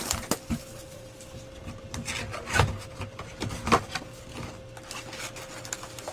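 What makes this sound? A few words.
trading cards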